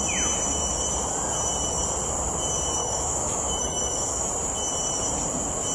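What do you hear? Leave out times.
Insects buzzing steadily on several high pitches.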